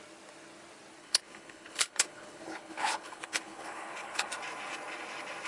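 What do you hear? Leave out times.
Workshop handwork on a knife: a few sharp knocks and clicks of tools being handled.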